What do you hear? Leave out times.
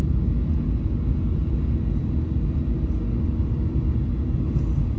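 Steady low rumble heard inside a jet airliner's cabin as it taxis, from the engines at low power and the plane rolling on the pavement, with a faint steady whine above it.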